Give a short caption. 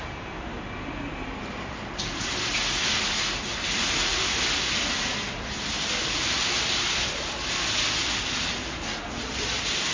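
Curtain of water drops from the Osaka water clock's computer-controlled nozzles falling and splattering into the basin below.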